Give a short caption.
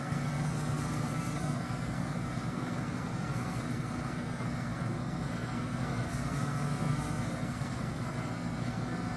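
Mini rice thresher running with a steady motor drone.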